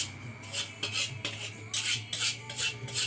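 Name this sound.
wok spatula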